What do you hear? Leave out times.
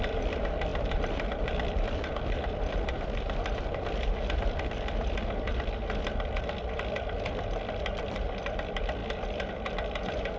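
A steady, loud mechanical drone: a deep rumble and a hum.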